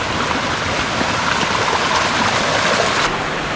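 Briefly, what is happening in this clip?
Steady rushing of a mountain creek.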